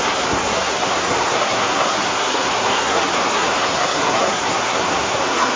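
Shallow rocky river rushing through small rapids: a steady, loud rush of water over stones.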